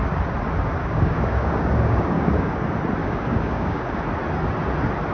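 Steady wind rushing over the microphone, a constant noise with a low rumble underneath.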